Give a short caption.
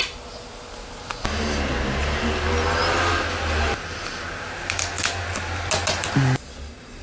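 Hands handling a large vinyl decal against a motorcycle's plastic front fairing: rustling of the sheet and scattered sharp clicks and taps.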